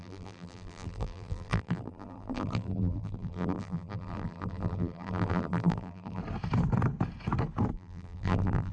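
Footsteps crunching over beach pebbles and rock, with wind buffeting the microphone.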